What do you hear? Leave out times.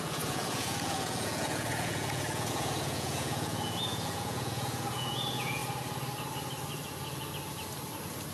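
Outdoor ambience: a steady low motor hum.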